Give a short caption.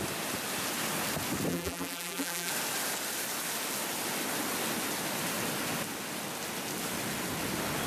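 Severe tropical cyclone: heavy wind-driven rain and wind making a steady, loud rushing noise, with a few brief louder gusts.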